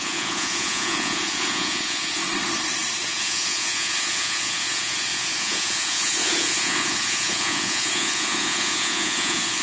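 Dental high-volume suction running with a steady rushing hiss, over the thin whine of an air-driven high-speed dental handpiece cutting a crown prep on a lower molar, its pitch dipping and rising slightly under load.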